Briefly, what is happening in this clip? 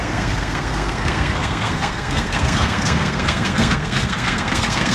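Clattering and knocking of cattle being moved through metal gates and a stock trailer.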